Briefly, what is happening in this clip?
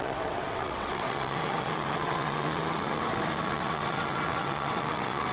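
Diesel multiple-unit engines running at a station platform.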